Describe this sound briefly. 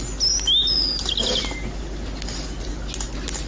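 Wood campfire crackling and popping, with irregular sharp snaps and a few louder pops.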